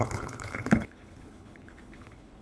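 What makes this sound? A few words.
pouring water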